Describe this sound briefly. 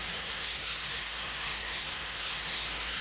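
Makita XWT11 18V half-inch cordless impact wrench hammering steadily at full trigger, driving a 10-inch screw into a log with no let-up. The tool is struggling, sinking the long screw only slowly.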